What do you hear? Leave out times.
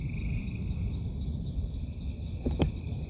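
Night insects chirping steadily in a high, slightly pulsing drone over a low, steady rumble.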